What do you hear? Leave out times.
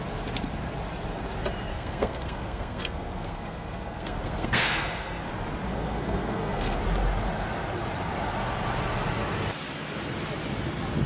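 Steady low rumble of street traffic and stall equipment.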